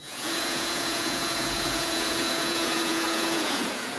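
Cordless drill driving a screw into wood, its motor running at a steady pitch for about four seconds before stopping.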